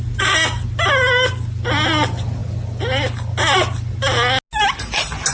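Pug puppy whining and whimpering in a series of about six short, high, wavering cries over a steady low hum. The sound cuts off abruptly near the end.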